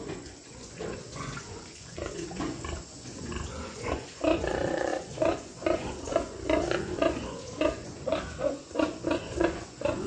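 Pigs grunting: a longer call about four and a half seconds in, then a quick run of short grunts, about three or four a second.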